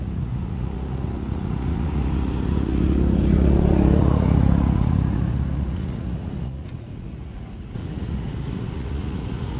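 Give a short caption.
Motor vehicle engines running.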